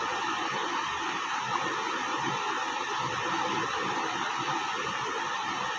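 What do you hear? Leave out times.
A steady, even rushing noise that does not change, with no speech.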